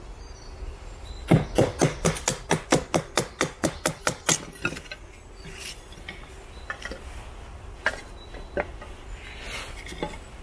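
Wooden mallet striking the spine of a small bushcraft knife (Taxus Wisdom, 9 cm blade), batoning it through a piece of wood for small kindling. A quick run of about fifteen sharp knocks in three seconds, starting about one and a half seconds in, is followed by a few single knocks.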